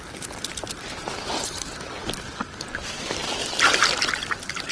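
Shallow river water splashing and trickling over pebbles at the water's edge, louder for a moment about three and a half seconds in, then cut off suddenly.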